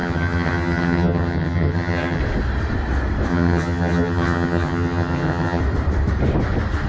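Freight train's covered hopper cars rolling past close to the track: a steady rumble of steel wheels on rail, with repeated clicks as the wheels pass over the rails.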